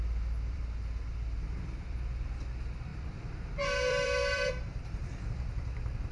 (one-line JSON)
{"title": "Dharwad, Old bus station, Bus departure", "date": "2009-10-20 14:09:00", "latitude": "15.46", "longitude": "75.01", "altitude": "720", "timezone": "Asia/Kolkata"}